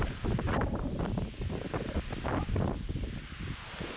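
Strong gusting wind buffeting the microphone, rising and falling irregularly.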